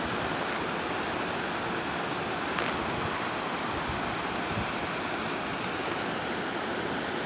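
Steady rushing outdoor noise of wind and water, with wind buffeting the microphone in low gusts near the end.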